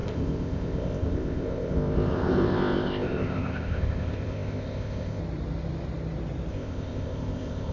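Steady low engine hum of traffic idling at a red light. About two seconds in a vehicle passes close by, its engine note rising as it accelerates; this is the loudest moment.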